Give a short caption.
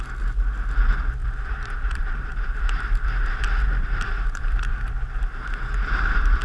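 Wind buffeting a helmet-mounted camera's microphone as a rider slides down a snow slope, with a steady hiss of snow under the rider and scattered small clicks and knocks.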